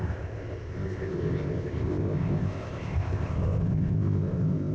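Rally car engine running loud at close range, revved up and down several times, with the revs climbing and holding higher near the end.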